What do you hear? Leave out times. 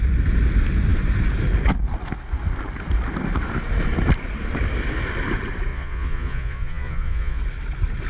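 A rider on a foam mat sliding down a kamikaze water slide, with water rushing and spraying around the mat and a heavy rumble of water and wind close at the rider.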